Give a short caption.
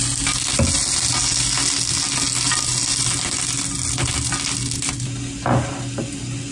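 Egg and mushroom pieces sizzling in a small frying pan.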